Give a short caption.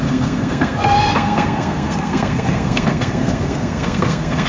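Passenger train passing close by.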